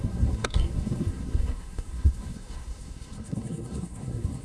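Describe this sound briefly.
Horses' hooves falling on grassy ground with rumbling noise, heard from a camera mounted on one of the horses.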